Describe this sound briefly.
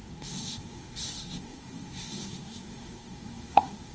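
Mostly near silence, with faint handling sounds.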